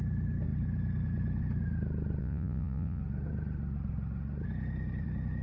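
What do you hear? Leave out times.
Motorcycle engine running steadily at low road speed, heard from the rider's seat, with a thin high whine that dips and rises in pitch.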